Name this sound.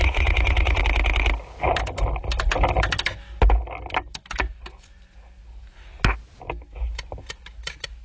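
paintball gun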